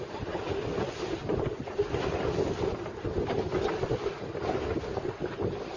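Wind buffeting the microphone aboard an inflatable boat at sea, over a steady hum from the boat's motor and the wash of the water.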